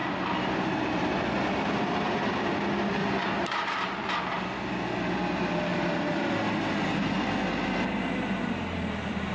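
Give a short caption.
Propane-fuelled Nissan 50 forklift's engine running as it drives and manoeuvres.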